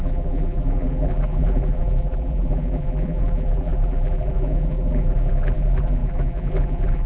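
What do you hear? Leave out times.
Jeep Renegade driving on a dirt road: a loud, steady low rumble of tyres and wind, with scattered knocks and rattles from the rough surface.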